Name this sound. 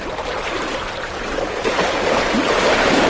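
ocean waves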